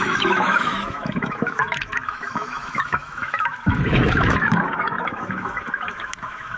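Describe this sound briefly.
Scuba regulator breathing underwater.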